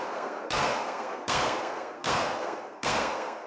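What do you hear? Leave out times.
Tanfoglio 9 mm pistol firing a string of about fifteen shots, each with a long echoing tail.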